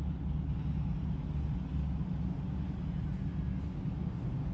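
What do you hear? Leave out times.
Steady low rumble of vehicle engines in nearby city traffic.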